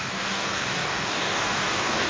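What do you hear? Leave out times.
Caterpillar marine diesel engines running in a ship's engine room.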